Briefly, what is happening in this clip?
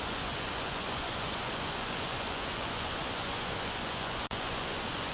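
Analog television static: a loud, steady hiss of white noise from a set receiving no signal after the station has gone off the air. It starts abruptly and holds even, brightest in the upper range.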